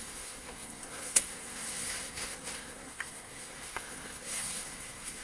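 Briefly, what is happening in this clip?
A honeybee buzzing faintly in a steady hum, drawn to the freshly uncapped honeycomb, with a few faint sharp clicks.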